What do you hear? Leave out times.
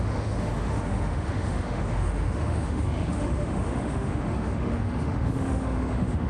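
Street traffic noise: cars driving past on the road, with a steady low rumble.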